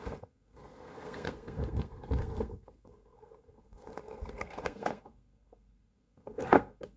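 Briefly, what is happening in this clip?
Hands handling a cardboard toy box with clear plastic trays inside: bouts of cardboard rubbing and scraping.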